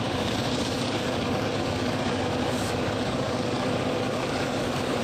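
Diesel locomotives hauling a freight train, their engines running with a steady, loud drone.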